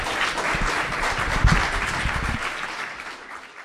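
Audience applauding, fading out toward the end, with one low thump about one and a half seconds in.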